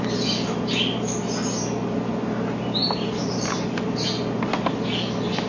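Soft, scattered bird chirps and a few light clicks as a moustached parakeet eats sprouts from a plastic feeding cup, over a steady low hum.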